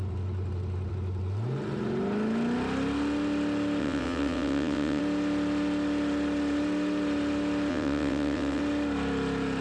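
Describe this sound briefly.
Racing jet boat's engine, heard on board: it runs low and steady.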